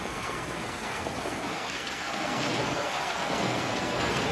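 Heavy rain with hail falling, a steady dense hiss that grows a little louder after about two seconds.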